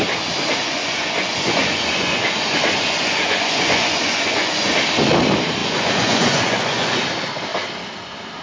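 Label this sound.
passenger train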